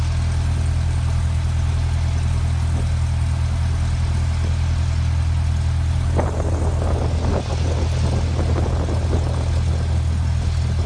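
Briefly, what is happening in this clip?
Cessna 182's piston engine droning steadily at low power, heard from inside the cabin as the plane rolls along the ground after landing.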